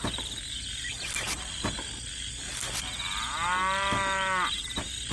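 A cow moos once, a single pitched call about a second long a little past the middle, over a steady low background with a few faint clicks.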